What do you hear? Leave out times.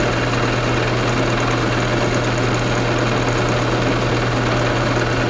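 Round-column mill-drill running steadily with a low motor hum while a small end mill cuts into a square aluminium bar.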